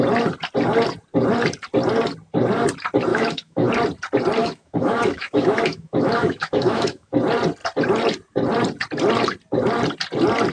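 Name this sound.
washing machine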